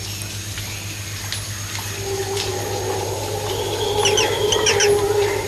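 Wattled jacana giving a quick run of short, high calls about three and a half to four and a half seconds in, over a faint steady low drone.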